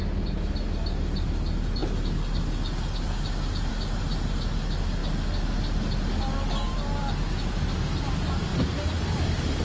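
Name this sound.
bus engine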